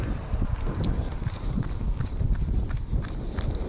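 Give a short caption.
A runner's footfalls on an asphalt road, picked up by a camera carried on the run, with wind on the microphone.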